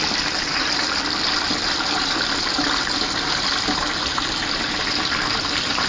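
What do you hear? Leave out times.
Chicken drumsticks deep-frying in a pot of hot oil: a steady sizzling and bubbling.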